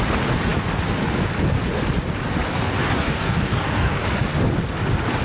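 Heavy wind buffeting the microphone over the rush and churn of a sailing yacht's wake as it sails at speed. A steady, loud noise without a break.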